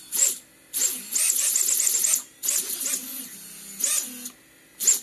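Racerstar 2205 brushless motors, without propellers, spinning up on the bench after the quad is armed: a whirring whine that rises and falls in pitch with repeated short throttle blips and one longer run of about a second and a half. They run smoothly, with no jitter.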